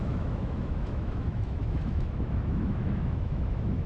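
Wind buffeting a head-mounted action camera's microphone as a steady low rumble, over the wash of ocean surf breaking on the rocks.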